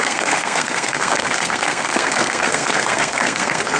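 A large audience clapping: many hands at once, dense and even, not in unison.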